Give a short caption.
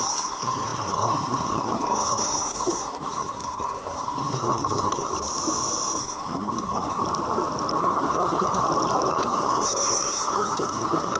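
Scuba diver's regulator breathing underwater.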